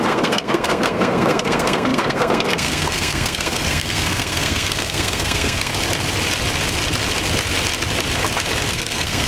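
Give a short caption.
Hail and heavy rain pelting down in a steady hiss.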